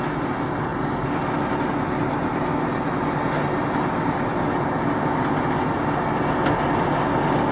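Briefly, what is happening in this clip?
CLAAS Dominator 204 Mega combine harvester running steadily while harvesting and unloading, with a tractor's engine alongside.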